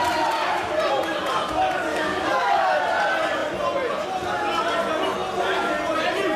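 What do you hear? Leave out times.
Spectators in a large hall chattering and shouting, many voices overlapping without a break.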